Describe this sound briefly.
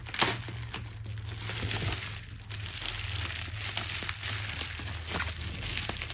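Bubble wrap crinkling and rustling as it is handled and pulled off a boxed album, with a few sharp snaps.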